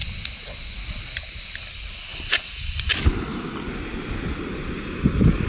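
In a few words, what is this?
water pouring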